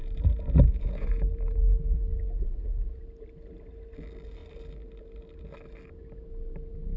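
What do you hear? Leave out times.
Muffled underwater sound through a GoPro camera's waterproof housing: a constant low rumble of water moving over the camera, a steady hum, and scattered clicks and knocks.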